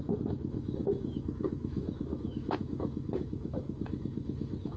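Wet clay being slapped and pressed by hand into a wooden brick mould, giving several sharp irregular knocks and slaps. Under them runs a steady low engine rumble.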